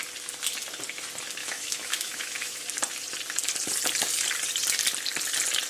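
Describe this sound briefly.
Whole green peppers frying slowly in hot oil in a skillet over low heat: a steady sizzle dotted with many small crackling pops.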